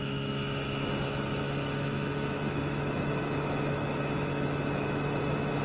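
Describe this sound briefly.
Motor and propeller of a Skywalker FPV model plane, heard through its onboard camera: a steady, high-pitched whine.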